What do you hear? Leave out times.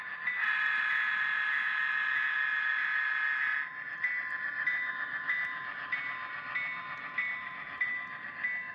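Soundtraxx Tsunami sound decoder in an HO-scale model F7 diesel, playing EMD 567 locomotive sounds through the model's small speaker.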